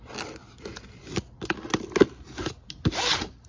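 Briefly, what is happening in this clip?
Packing tape being ripped off a cardboard shipping case by hand, with cardboard tearing, scraping and flaps being pulled open.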